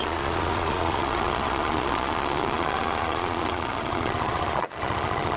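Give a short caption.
Norwood portable bandsaw mill's engine running continuously.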